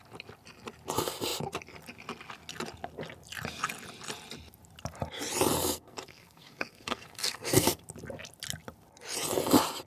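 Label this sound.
noodle slurping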